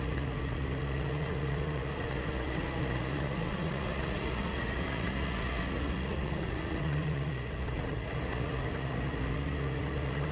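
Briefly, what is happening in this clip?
Race car engine running hard on a paved oval, heard onboard with wind noise on the microphone.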